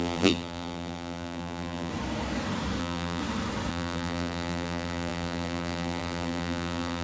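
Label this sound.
pot lid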